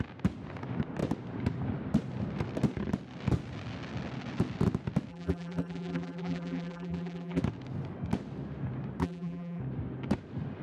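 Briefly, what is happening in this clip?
Fireworks display.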